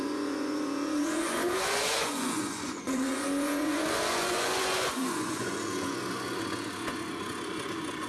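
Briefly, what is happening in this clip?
Ford GT's twin-turbocharged 5.4-litre V8 revving on a chassis dyno, its note climbing and falling several times. Over it.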